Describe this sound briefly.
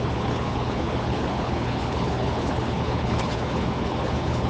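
Steady low hum and even hiss of a room's background drone, like ventilation or air handling running.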